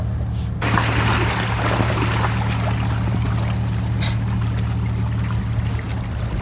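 Sea water washing and trickling among shoreline rocks, a steady rushing that comes up suddenly about half a second in, over a steady low hum. A few faint clicks sound through it.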